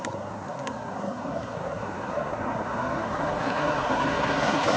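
A motor vehicle running with engine and road noise, growing steadily louder, with a couple of faint clicks near the start.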